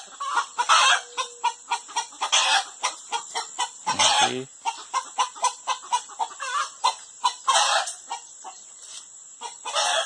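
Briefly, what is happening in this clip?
Agitated chickens calling loudly.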